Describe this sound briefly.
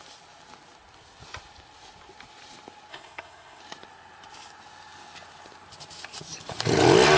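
Scattered light knocks and one sharp click of digging work.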